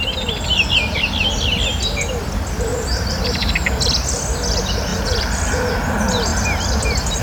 Soundscapes > Nature
A morning Recording at Gentleshaw Common, Staffordshire,.